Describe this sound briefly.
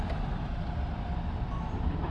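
Large coach bus driving away, its engine running loud close by and easing off gradually as it pulls off.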